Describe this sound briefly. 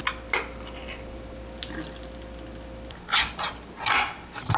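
Tap water running in several stretches, with clicks and knocks of kitchen handling between them.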